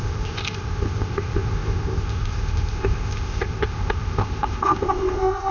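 A chicken clucking: a run of short clucks, then one longer, drawn-out call about four and a half seconds in, over a low steady rumble.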